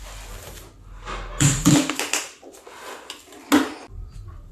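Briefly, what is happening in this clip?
Handling noises from a plastic laptop being worked on. There is a short rustle.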